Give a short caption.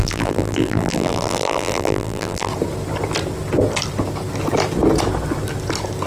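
People chewing and biting into fried chicken close to the microphone, with irregular crunches and wet mouth clicks.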